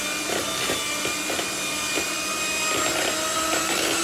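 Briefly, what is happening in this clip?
Electric hand mixer running steadily, beating an egg into cake batter, with an irregular clatter of the beaters.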